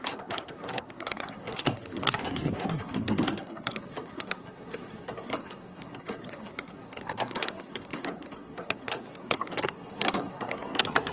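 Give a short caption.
Rain drops striking a vehicle's windshield and roof in scattered sharp ticks over a steady hiss.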